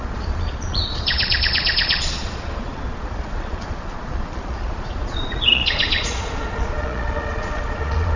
handheld Zoom H1, 10pm in april 2014, next to u-bahn-station heinrich-heine-straße, warm weather with light drizzle